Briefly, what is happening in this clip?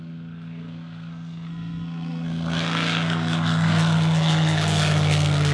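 Supermarine Spitfire's Rolls-Royce Merlin V-12 swelling to a loud low flyby, its engine note dropping in pitch as it passes.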